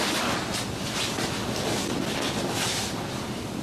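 Rustling of clothing and bodies shifting on a padded floor mat as a leg is moved and pressed, in soft irregular swishes with one sharp tap about one and a half seconds in.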